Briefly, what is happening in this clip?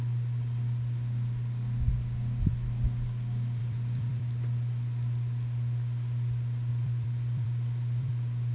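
Hampton Bay Littleton ceiling fan running with a steady low motor hum.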